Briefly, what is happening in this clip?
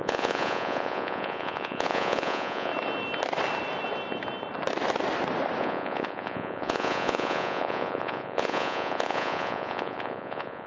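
Fireworks going off in a dense, continuous barrage.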